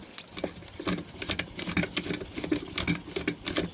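Screwdriver working a small bolt loose inside the burner housing of a Chinese 2 kW diesel night heater: a run of faint, irregular small clicks and scratches.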